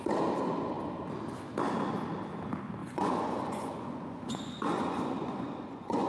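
Tennis rally on an indoor hard court: five racket strikes on the ball about one and a half seconds apart, the louder ones alternating with softer ones from the far end. Each hit rings on in the hall's echo.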